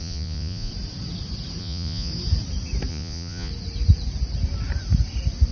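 Steady high chirring of insects, like a cricket chorus, with a few short bird chirps and irregular low rumbles of wind on the microphone.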